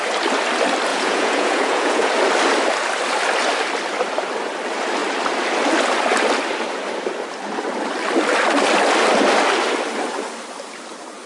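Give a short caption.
Water washing in gentle swells.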